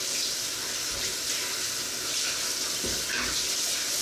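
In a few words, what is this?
water tap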